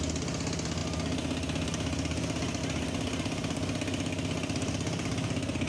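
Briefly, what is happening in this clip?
Engine of a wooden river passenger boat running steadily under way, holding one unchanging pitch throughout.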